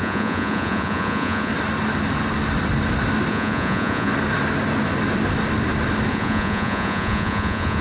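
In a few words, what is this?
diesel locomotive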